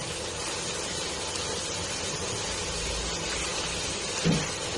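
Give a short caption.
Buttered shrimp sizzling in an uncovered frying pan as the sauce cooks down, a steady hiss.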